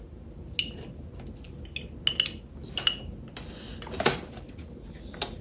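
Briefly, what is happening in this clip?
Metal spoon clinking and scraping against a small glass bowl as food is scooped.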